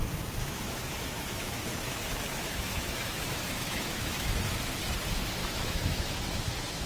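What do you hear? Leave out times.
Water gushing from a canal lock gate into the lock below.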